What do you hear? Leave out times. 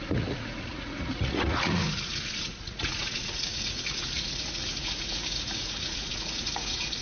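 Kitchen tap running into the sink while dishes are washed by hand, with several knocks and clatters of dishes and a pan.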